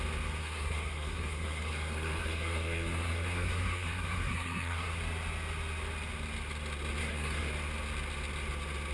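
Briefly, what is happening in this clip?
Formula 3 single-seater's engine running, heard onboard over rushing noise.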